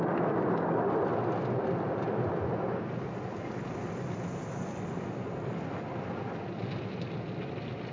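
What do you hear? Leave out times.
Automatic car wash heard from inside the car: water spray and cloth brushes beating on the windshield and body make a steady rushing.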